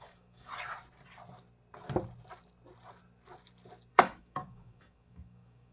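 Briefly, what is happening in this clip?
Wooden spoon stirring and scraping cooked rice in a nonstick skillet.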